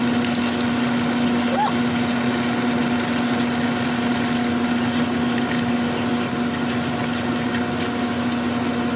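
Taro leaves in coconut milk sizzling and bubbling steadily in a pan as they are stirred, over a steady low hum.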